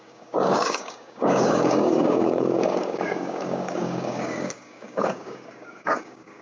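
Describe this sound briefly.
Toro Power Clear e21 60-volt battery snow blower.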